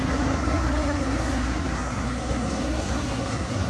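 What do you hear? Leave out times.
Hidromek HMK 230LC crawler excavator's diesel engine running steadily under digging load, with a tone that shifts a little in pitch as the boom and bucket dig and swing.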